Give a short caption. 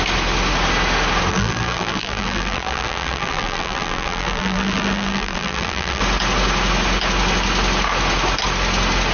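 Land Rover Series 3 engine running on a static test through a freshly fitted reconditioned gearbox and transfer box, propshafts off, while the gears are worked in and out. The engine note shifts several times as gears are engaged. Selection is very tight, as the new synchronisers and heavy detent springs have not yet freed up.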